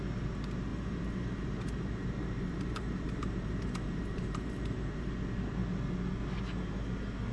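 Steady low machine hum, with a few faint ticks over it.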